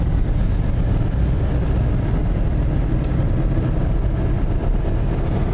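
Steady low rumble of a car at highway speed, heard from inside the cabin: engine and road noise with no break or change.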